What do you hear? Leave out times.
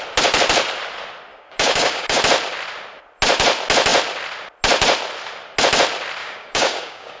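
AR-15 rifle with a 5.45×39 mm upper firing quick strings of semi-automatic shots, two to four shots at a time, each string trailing off in a long fading echo.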